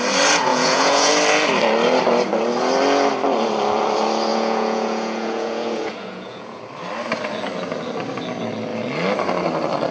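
BMW E46 rally car's engine revving hard through a dirt-track corner, its pitch repeatedly climbing and dropping as the driver works the throttle and gears. It fades briefly about two-thirds of the way through, then revs up again as the car comes past close by.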